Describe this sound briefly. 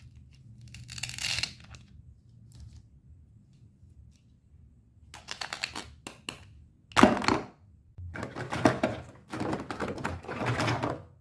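Hollow plastic toy play-food pieces clattering and rattling against each other in a cardboard box as hands rummage through them.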